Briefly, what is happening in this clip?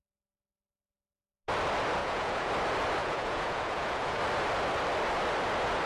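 FM transceiver receiver noise.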